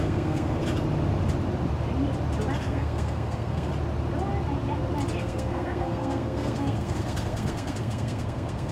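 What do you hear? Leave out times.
Hino Blue Ribbon II city bus with automatic transmission, heard from inside the cabin, its diesel engine pulling hard as the bus accelerates.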